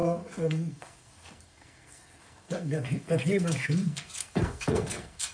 Sound effects > Objects / House appliances
Opening and closing a small metal ladder at home. Recorded with my iPhone.
foley, ladder